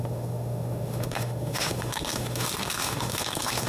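Plastic bag crinkling and rustling as it is handled, in quick irregular crackles starting about a second in.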